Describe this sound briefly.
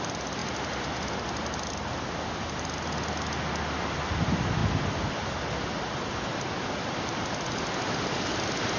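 Steady rushing noise of wind and the fast-flowing, flood-swollen river, slowly growing louder.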